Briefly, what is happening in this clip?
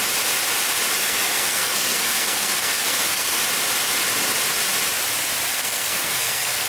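Steady roar of water pouring over the North Fork Cosumnes River falls.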